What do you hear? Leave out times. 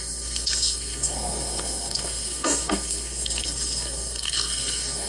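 A steady low hum with a few faint, scattered clicks and ticks.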